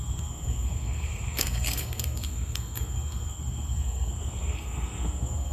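Night insects trilling steadily in two unbroken high tones over a low rumble, with a quick run of sharp clicks about one and a half to three seconds in.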